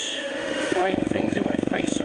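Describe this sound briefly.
Enduro motorcycle engine on a rough trail, revving up and down repeatedly with the throttle, with occasional knocks and clatter from the bike over the ground.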